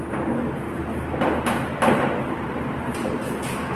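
Chalk writing on a chalkboard: a series of short scrapes and taps over a steady low room hum.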